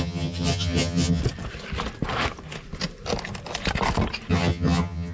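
Irregular sharp knocks and clicks, a dozen or more strokes at uneven spacing, from a knife and hands working the fish on a hard surface.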